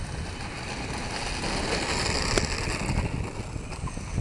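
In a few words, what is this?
wind noise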